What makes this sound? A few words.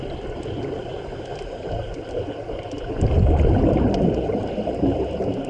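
scuba bubbles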